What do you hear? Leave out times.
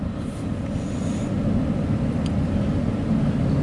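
Double-stack intermodal container cars of a CSX freight train rolling past: a steady low rumble of wheels on the rails, with a few faint clicks now and then.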